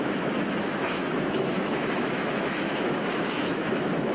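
Steady rushing noise of heavy rain from a storm, even and unbroken.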